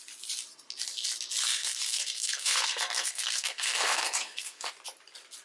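Foil wrapper of a trading-card pack crinkling and tearing as it is opened, loudest from about one and a half to three and a half seconds in.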